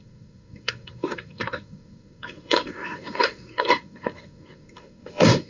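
Irregular clicks and small knocks, bunching together around the middle, with one much louder knock about five seconds in, over a faint low hum.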